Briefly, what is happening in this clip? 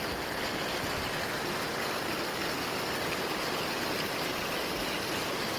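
Shallow river current rushing over stones: a steady, even wash of water.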